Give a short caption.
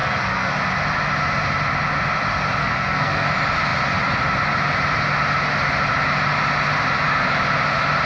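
Claas Mega 204 combine harvester running steadily while its unloading auger empties the grain tank into a truck: a constant engine hum with a steady high machinery whine over it.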